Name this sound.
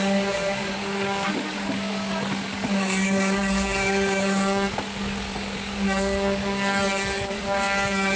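CNC router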